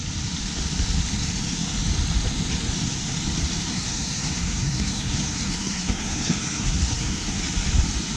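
Small waterfall in a creek, water pouring with a steady, even rush.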